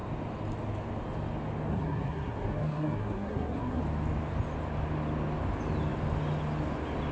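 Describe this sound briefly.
Piper PA-28-180 Cherokee's four-cylinder Lycoming piston engine and propeller droning steadily as the light aircraft flies past low.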